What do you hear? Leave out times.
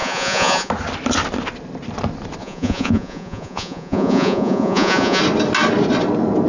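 Chef's knife slicing an aubergine on a wooden chopping board: a string of irregular cuts, each a short rasp through the flesh ending in a knock on the wood.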